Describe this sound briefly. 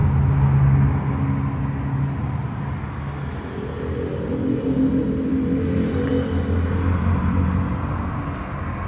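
Road traffic noise.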